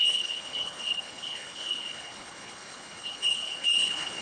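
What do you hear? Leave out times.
Bush ambience: a continuous high-pitched chirping chorus that pulses irregularly, with a few faint clicks over it.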